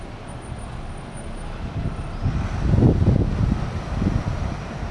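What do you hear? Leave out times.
City buses passing along a street.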